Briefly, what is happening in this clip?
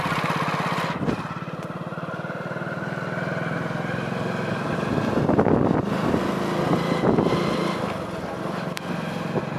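Motorcycle engine running steadily while riding, its pitch rising and falling gently with speed.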